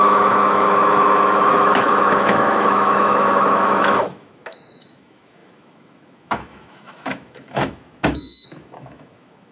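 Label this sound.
coffee machine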